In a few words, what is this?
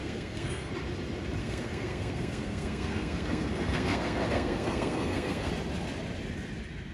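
freight train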